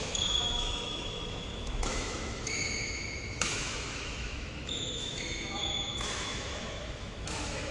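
Badminton rackets striking shuttlecocks in a large hall, sharp smacks every second or two, mixed with high squeaks of shoes on the court floor.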